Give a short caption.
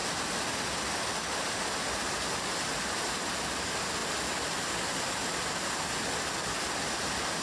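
Mountain brook cascading down a waterfall over rock ledges, a steady rushing of water.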